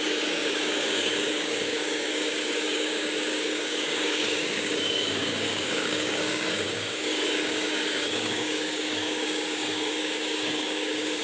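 Electric hand mixer running at a steady speed, its twin beaters whisking a thin batter in a bowl: a constant motor whir with a steady hum.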